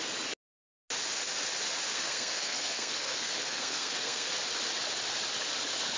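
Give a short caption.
Small waterfall spilling over rock ledges.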